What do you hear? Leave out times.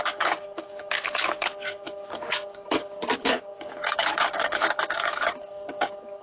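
Small hard makeup items, plastic palettes, compacts and lipstick tubes, being picked up, set down and slotted into an acrylic organiser on a vanity table: scattered clicks and knocks.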